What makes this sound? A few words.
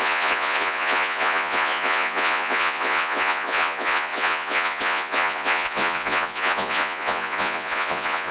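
applause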